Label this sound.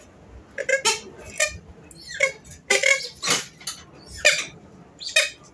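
swamphen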